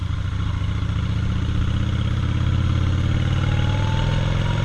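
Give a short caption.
Cruiser motorcycle engine heard from the rider's seat, running and accelerating through the gears, its pitch climbing and dropping back several times, with wind noise.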